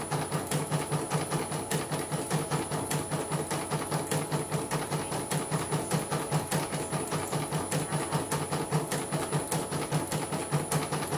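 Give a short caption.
CNY portable computerised embroidery machine, opened up for repair, stitching at a rapid, even rhythm as the needle drives up and down and the hoop shifts under it. This is a test run of a machine that came in dead, now running again with the thread feeding normally.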